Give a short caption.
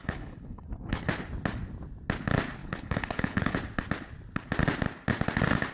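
A chain of Spanish-style firecrackers (Truenos and Trueninos) going off.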